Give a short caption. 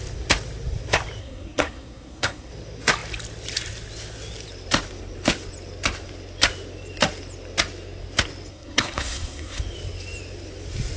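A pile of freshly cut leafy green plants being pounded against stream-bed rocks with a wooden stick and a hand-held stone.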